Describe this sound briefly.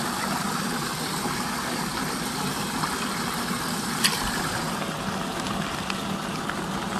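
Water in a whirlpool rushing steadily down a drain hole, with a low hum underneath and a few knocks and splashes as objects drop in.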